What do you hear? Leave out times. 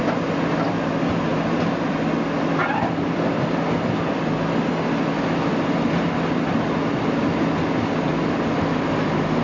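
JCB 3DX backhoe loader's diesel engine running at a steady speed as the machine drives slowly along a rocky track, with a few faint clanks from the machine.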